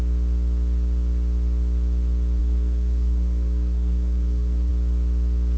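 Steady electrical mains hum with a stack of evenly spaced overtones, strongest at the lowest pitch and unchanging in level.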